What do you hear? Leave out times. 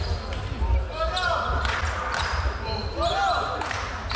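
Volleyball being played in a sports hall: players' voices calling out, sharp knocks of the ball being hit and bouncing, and short shoe squeaks on the wooden court, all echoing in the hall.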